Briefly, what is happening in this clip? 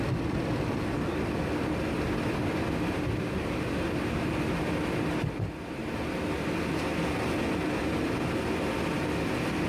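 McDonnell Douglas MD-90 jet heard from the cabin at takeoff thrust, a steady whine from its rear-mounted IAE V2500 turbofans over the heavy rumble of the takeoff roll.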